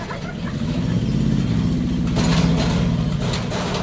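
Tata Ace mini truck pulling away at low speed, its engine running with a steady low note that grows louder about a second in.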